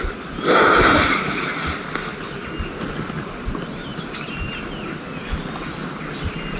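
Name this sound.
outdoor ambience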